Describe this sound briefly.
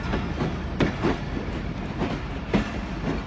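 Pakistan Railways passenger coaches rolling slowly past close by, wheels clicking over the rail joints in a steady clickety-clack over a low hum.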